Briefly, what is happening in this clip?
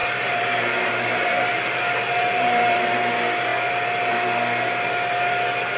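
Upright vacuum cleaner running steadily with a constant motor whine as it is pushed back and forth across a rug.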